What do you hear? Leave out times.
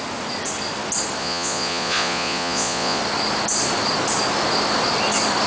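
Crickets chirping at dusk: a steady high trill.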